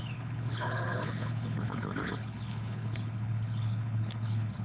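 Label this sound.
horse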